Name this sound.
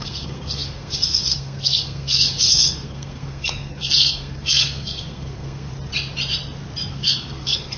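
bird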